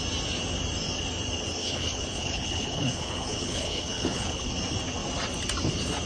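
Crickets chirping in a steady high trill, over a low steady hum, with a few faint clicks.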